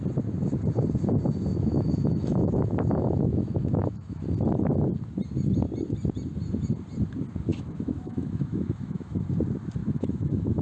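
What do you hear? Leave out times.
Wind buffeting the microphone in gusts: a low rushing rumble that swells and dips irregularly throughout.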